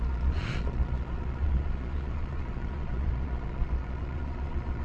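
Diesel engine of a truck-mounted crane running steadily while the hydraulic boom lifts a container, with a brief hiss about half a second in.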